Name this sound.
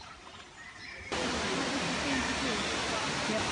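waterfall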